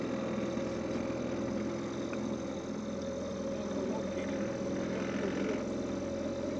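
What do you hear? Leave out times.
Small outboard motor pushing a dinghy tender along, running steadily at an even pitch.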